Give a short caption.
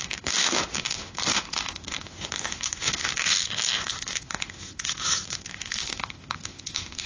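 Wrapper of a Panini Prizm football card pack being torn open and crinkled by hand.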